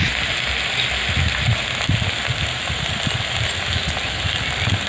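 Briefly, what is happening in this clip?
Amaranth leaves sizzling in hot mustard oil in a steel karahi over an open twig-and-straw fire, with crackling.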